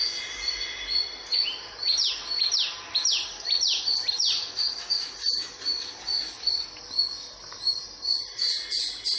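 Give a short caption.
Outdoor morning animal calls: runs of quick, high, falling chirps that come and go, over a steady high insect trill.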